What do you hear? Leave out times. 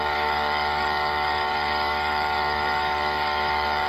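RC model boat's motor running steadily close to the deck-mounted camera.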